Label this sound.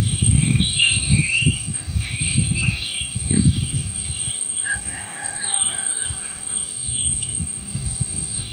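wind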